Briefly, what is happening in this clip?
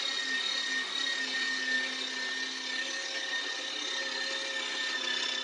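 Electric meat grinder running steadily with a constant motor whine as meat is pushed down its feed tube and minced.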